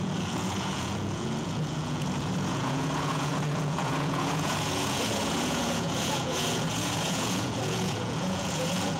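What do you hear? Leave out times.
Several demolition derby cars revving hard at once, their engine pitch rising and falling, with now and then a bang as cars collide.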